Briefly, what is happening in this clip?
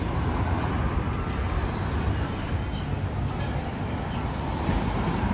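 City street traffic: a steady rumble of passing vehicles.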